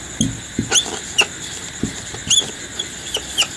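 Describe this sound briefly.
Marker pen writing on a whiteboard: faint, irregular squeaks and taps of the felt tip in quick clusters of strokes, with short pauses between words.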